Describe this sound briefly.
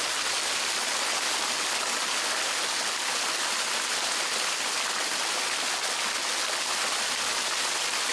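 Water fountain running: many thin jets from a bronze sculpture fountain spraying and splashing into its basin, a steady, even hiss of falling water.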